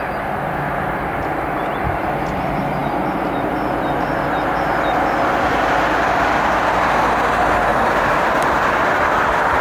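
A DB class 218 diesel locomotive and its train approaching from a distance: a steady rumble that grows gradually louder.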